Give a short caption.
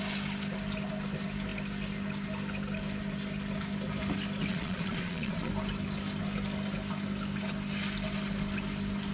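Aquarium water trickling and bubbling steadily from the tank's filter and aeration, over a constant low pump hum.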